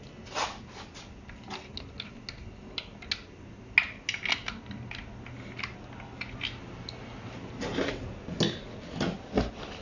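Irregular metallic clicks, clinks and taps of a timing chain, cam sprocket and socket wrench being handled while the sprocket is fitted to a Dodge Dakota 3.7 V6. A quick cluster of clinks comes about three and a half to four and a half seconds in, and a few duller knocks near the end.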